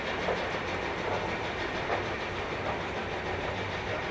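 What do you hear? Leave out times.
Steady noise of a busy outdoor transit area.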